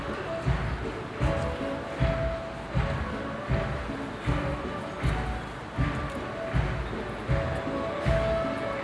cologne, neumarkt, circus roncalli
soundmap: cologne/ nrw
neumarkt atmo während einer abendlichen vorstellung des circus roncalli
project: social ambiences/ listen to the people - in & outdoor nearfield recordings